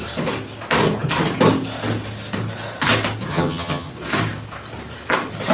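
Hands scooping and mixing rice on steel thali plates, with irregular sharp knocks and clatter of fingers and plates against the metal, over a steady low hum.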